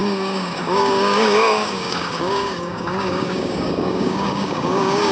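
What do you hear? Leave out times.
Formula Student race car engine revving up and dropping back again and again as the car accelerates and slows between tight cones.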